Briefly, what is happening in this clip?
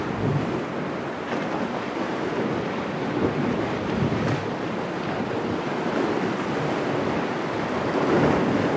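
Sea waves washing and breaking against the rocks at the foot of a cliff, with wind buffeting the microphone.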